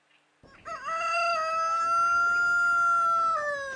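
A rooster crowing: one long call starting about a second in, held level and dropping in pitch as it ends.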